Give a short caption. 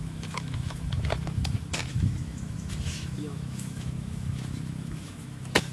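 Long-handled hoe chopping into grassy soil.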